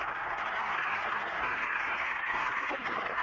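Loud, steady rushing noise coming through a telephone line, with no voice over it.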